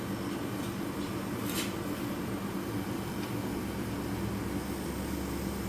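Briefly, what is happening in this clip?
Outdoor unit of a 3/4 PK Panasonic split air conditioner running steadily, a compressor and fan hum, while it is being charged with refrigerant because it is low on freon.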